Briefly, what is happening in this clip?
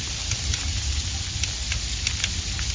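Steady hiss of light rain falling outdoors, with scattered faint ticks of drops and a low rumble underneath.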